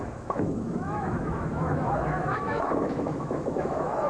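A bowling ball lands on the lane with a sharp knock about half a second in, then rolls down the wooden lane with a steady low rumble under the voices of the arena crowd.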